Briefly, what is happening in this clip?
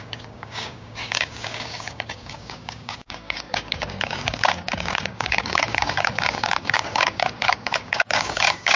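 Wooden chopsticks clicking and scraping against a plastic takeout box as rice is shovelled from the box into the mouth.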